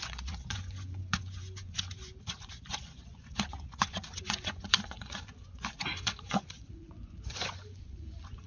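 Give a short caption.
Hand-digging a hole in wet, clayey mud: repeated knocks and scrapes of a wooden stick and fingers in the soil.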